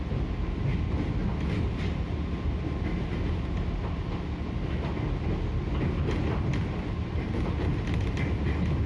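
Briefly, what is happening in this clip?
Interior of a JR 205-0 series electric multiple unit running along the track: a steady low rumble with a thin steady whine.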